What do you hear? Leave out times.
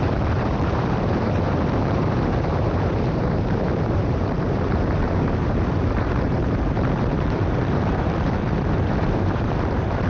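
Yamaha X-MAX 250 scooter's single-cylinder four-stroke engine running at a steady high cruising speed, under a loud, continuous rush of wind over the microphone, in a road tunnel. The sound stays steady throughout, with no shifts or revving.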